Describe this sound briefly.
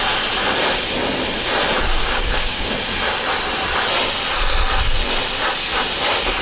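Gravity-feed airbrush spraying paint.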